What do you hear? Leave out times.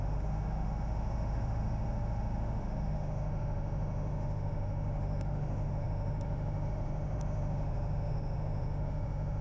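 Light aircraft's piston engine running at low power, heard from inside the cockpit.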